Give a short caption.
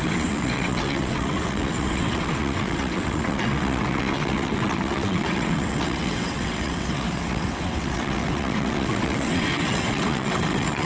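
Heavy diesel machinery working: a Caterpillar 320D crawler excavator, a Cat bulldozer and a dump truck running together. A reversing alarm beeps in two short spells, and there are a few knocks and clanks.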